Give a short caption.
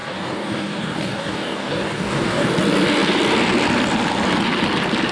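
Model train of tank wagons rolling past close by.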